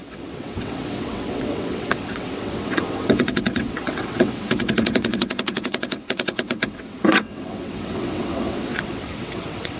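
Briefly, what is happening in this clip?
Ball-peen hammer tapping a steel part of a folding machete against a cast-iron bench vise.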